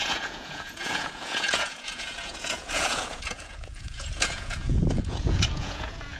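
Several long-handled shovels scraping and scooping stony soil, with gravel and small stones clinking and rattling in irregular strokes. A heavier, deeper scrape about five seconds in is the loudest moment.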